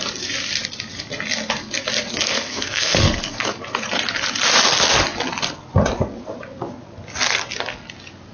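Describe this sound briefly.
Foil-lined bubble mailer bag crinkling and rustling as a cardboard box is worked out of it.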